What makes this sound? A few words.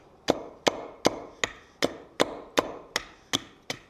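hatchet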